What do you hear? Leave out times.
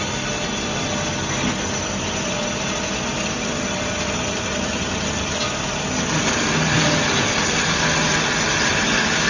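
Automatic horizontal metal band saw running, its blade cutting through a steel round bar.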